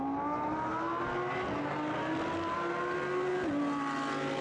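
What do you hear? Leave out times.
Mercedes-AMG GT4 race cars' 4.0-litre biturbo V8 engines at full throttle passing by, accelerating through the gears: the engine pitch climbs and drops back at each upshift, over several separate passes.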